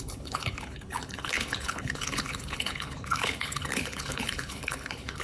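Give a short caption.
A pit bull chewing and crunching raw duck bill with its back teeth: irregular wet crunches and cracks of bone and cartilage.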